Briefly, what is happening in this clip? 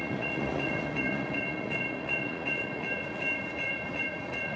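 Freight cars of a Canadian National train rolling past close by.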